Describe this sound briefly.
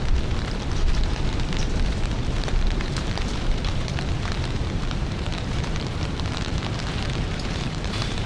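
Wet city street at night just after rain.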